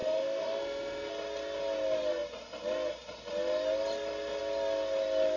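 Steam locomotive chime whistle, several notes at once, blowing a long blast, a short one, then another long one: the close of a long-long-short-long grade-crossing signal.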